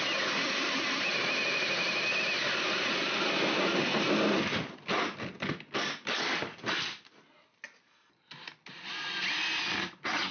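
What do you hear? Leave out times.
DeWalt cordless drill driving a hole saw through a plastic ATV rack cover.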